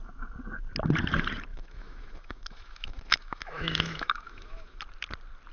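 Water churning and bubbling around a mouth-mounted GoPro as it moves underwater, with many sharp clicks and two longer rushing bursts about one and four seconds in.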